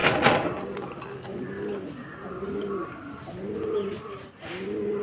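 Jacobin pigeons cooing: a low, rolling coo repeated over and over, with a few sharp clicks near the start.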